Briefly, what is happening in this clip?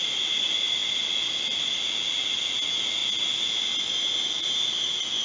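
Commodore 64 tape-loading sound from a Tapuino SD-card tape emulator: the data signal played aloud as a steady, high-pitched, hiss-like tone while a program loads.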